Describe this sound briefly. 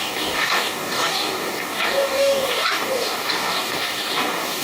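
Hand scraper working inside a newly pressed-in camshaft bushing of a D115 engine block, trimming it to the camshaft: faint, irregular short metal-on-metal scrapes and ticks.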